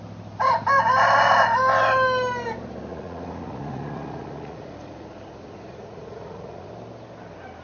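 A Black-breasted Red Phoenix rooster crows once, a loud cock-a-doodle-doo of about two seconds that ends on a falling note. A low steady drone runs underneath, swelling and fading.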